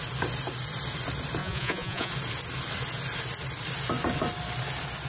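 Diced potatoes and sliced onions sizzling steadily in a nonstick frying pan while a wooden spatula stirs them, with light, irregular scrapes and taps of the spatula against the pan.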